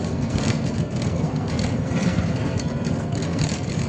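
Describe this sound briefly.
MAZ-203 city bus under way, heard from inside the passenger cabin: a steady engine drone with frequent clicks and rattles.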